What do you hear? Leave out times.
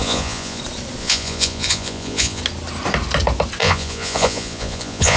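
Hex keys working the housing screws of a Robinair two-stage vacuum pump during teardown: irregular metallic clicks, clinks and knocks of tool and parts being handled.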